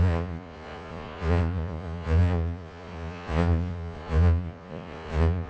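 ABB industrial robot arm's servo motors and gearboxes whirring in a series of short surges, about one a second, as the arm makes small repeated moves.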